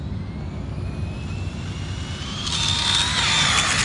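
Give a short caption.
Electric RC monster trucks driving hard, their motors and gears whining up and down in pitch as they accelerate and slow.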